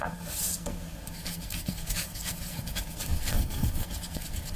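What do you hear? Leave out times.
A bristle brush stroking dark stain onto small wooden parts, the handle and pusher of a cheese grater: faint scratchy brushing with runs of quick ticks.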